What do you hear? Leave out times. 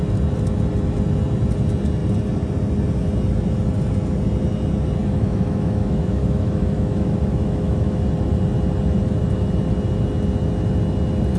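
Cabin noise of an Embraer 175 in the climb after takeoff, heard inside the cabin next to the wing: a steady, loud rumble of the GE CF34 turbofans and the airflow, with a steady hum and a faint high whine running over it.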